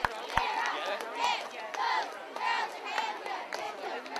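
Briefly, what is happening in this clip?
Cheerleading squad of girls shouting a cheer over a run of quick, evenly spaced claps.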